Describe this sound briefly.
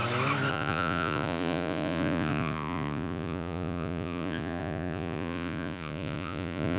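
Lada Zhiguli sedan's engine revving hard while the car drifts on a loose sandy surface, its pitch rising and falling several times as the throttle is worked. Tyres hiss and scrub as they slide.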